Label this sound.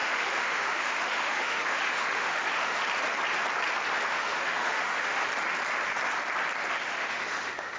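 crowd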